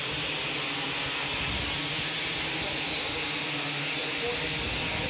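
A field of winged 270 micro sprint cars racing around a dirt oval, their engines running loud and steady together.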